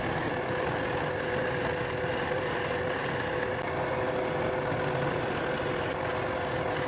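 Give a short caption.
Wood lathe running at a steady speed with a constant hum, while a turning chisel cuts into the spinning wooden blank with a rough, steady scraping.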